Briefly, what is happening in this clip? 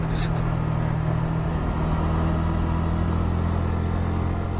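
Honda MSX125SF's 125cc single-cylinder four-stroke engine running at cruising speed, heard from the rider's seat.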